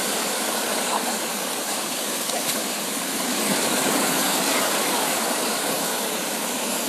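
Small waves breaking and washing through the shallows of a sandy beach: a steady rush of surf.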